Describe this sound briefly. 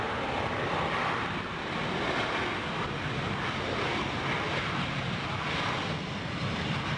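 Jet engines of a Boeing 737 airliner as it rolls fast along a wet runway: a loud, steady rush of engine noise mixed with the hiss of tyre spray.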